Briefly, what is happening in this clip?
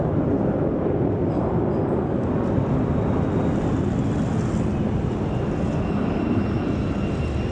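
Boeing F-15SG Strike Eagle jet fighter on landing approach.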